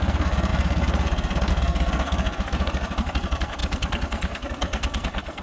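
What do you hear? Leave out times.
1937 Farmall F20's four-cylinder engine running through a bare exhaust stack with no muffler as the tractor is driven.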